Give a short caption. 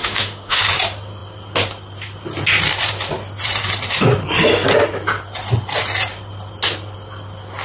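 Bottle gourd being peeled and cut on a boti, a curved floor-mounted blade: short scraping and slicing strokes at irregular intervals.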